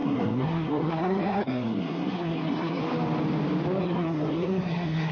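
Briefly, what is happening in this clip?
Engines of several autocross touring cars racing on dirt, revving hard, their overlapping pitches rising and falling with throttle and gear changes.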